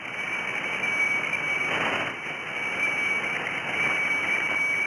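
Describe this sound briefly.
Shortwave radiofax (weather fax) signal heard through a receiver's audio: a steady high tone over a bed of hiss and crackling static.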